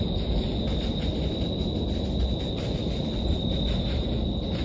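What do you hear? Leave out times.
Insects, likely crickets, trilling steadily on one high pitch over a low, steady rumble.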